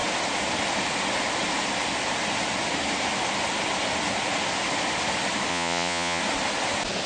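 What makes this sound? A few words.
stream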